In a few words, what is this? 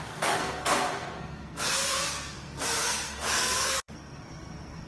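compressed air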